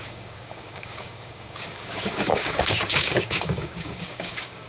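A cat's paws scampering on a wooden floor: a quick flurry of light taps and scuffs, thickest between about two and four and a half seconds in.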